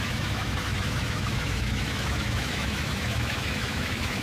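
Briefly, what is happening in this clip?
Koi pond waterfall splashing steadily, water driven by a 3000 gph pump spilling from clay pots down a rock wall into the pond.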